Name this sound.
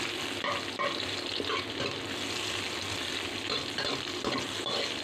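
frying onions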